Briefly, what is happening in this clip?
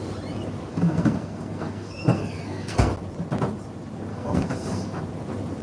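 Indesit IDC8T3 condenser tumble dryer running.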